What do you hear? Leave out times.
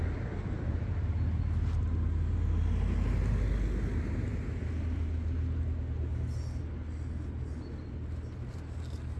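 Electric motor and geared drivetrain of an Absima Sherpa RC scale crawler running and whining as it crawls over rocks. The sound swells and eases several times as the throttle changes.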